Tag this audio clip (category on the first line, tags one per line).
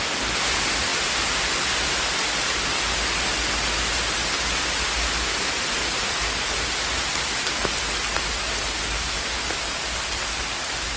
Soundscapes > Nature
ambience
birds
rural
rain